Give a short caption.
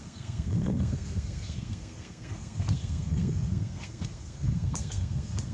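Wind rumbling on the microphone in uneven gusts, with a few faint high chirps and short clicks.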